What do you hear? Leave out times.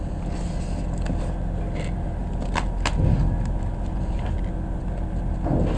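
Hands handling a cardboard parcel and its bubble wrap: scattered scrapes, clicks and a short plastic rustle, over a steady low mechanical hum.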